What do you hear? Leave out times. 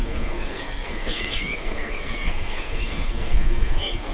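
Outdoor ambience of several songbirds chirping and twittering over a low, uneven rumble.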